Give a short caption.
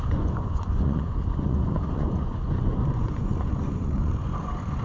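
Mountain bike riding along a dirt trail: steady wind buffeting on the microphone over the rolling and rattling of the bike.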